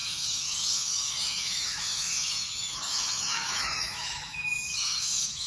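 Many caged lorikeets calling at once, a dense steady chatter of high calls.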